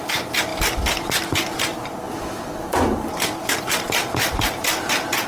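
Hand-twisted pepper mill grinding over a fish fillet, a rapid even series of gritty clicks, about three to four a second. The grinding pauses briefly and a single sharp knock comes about two and a half seconds in, then the clicking resumes.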